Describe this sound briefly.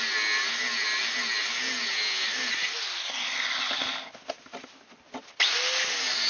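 Angle grinder with a cutting disc cutting through a steel connecting rod.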